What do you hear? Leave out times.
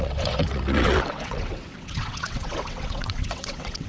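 Water and handling sounds from a small wooden outrigger boat as a gill net is paid out over the side in light rain: splashing, with scattered light ticks.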